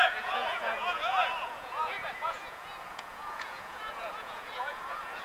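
A flock of geese honking: many short, rising-and-falling calls, loudest in the first second and a half, then sparser and fainter.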